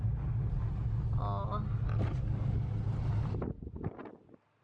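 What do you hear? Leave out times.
Steady low rumble of road and engine noise inside a moving car's cabin, with people talking over it in bursts.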